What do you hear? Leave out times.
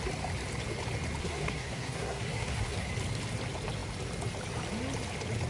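Steady splashing of water pouring from an inlet pipe into a fish pond.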